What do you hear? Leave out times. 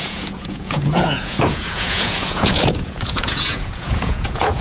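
Irregular knocks, bumps and scrapes of gear being handled aboard a small fishing boat, over a low steady rumble.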